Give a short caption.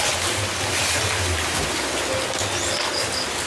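Paper and plastic food wrappings rustling and crackling in short bursts as several people eat with their hands.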